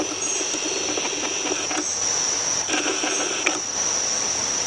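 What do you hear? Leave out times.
A steady high insect trill runs throughout.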